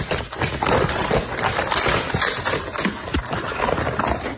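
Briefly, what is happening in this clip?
Golden retriever crunching and chewing dried cod-skin treats.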